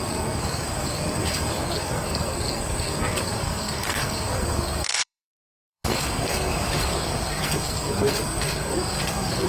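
Crickets chirring steadily: a pulsing high trill under a higher steady tone, over a low background rumble. The sound cuts out completely for under a second about halfway through, then resumes.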